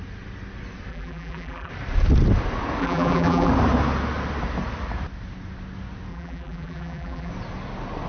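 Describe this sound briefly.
Road traffic passing behind the grass.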